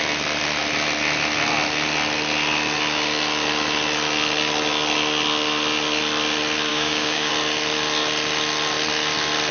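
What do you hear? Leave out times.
Milwaukee M18 impact driver, modded with a half-inch anvil, hammering continuously as it drives a long lag screw into a log through a socket. The impacting rattle holds an even level and pitch throughout.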